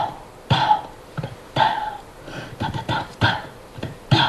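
Korean buk barrel drum struck with a stick, about ten sharp strokes in an uneven rhythm.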